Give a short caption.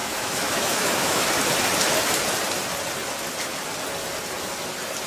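Hail falling steadily on roofs and pavement.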